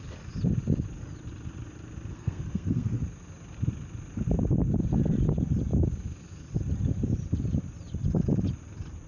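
Wind buffeting the microphone in irregular low rumbling gusts, heaviest from about four to five and a half seconds in, over a steady high-pitched drone.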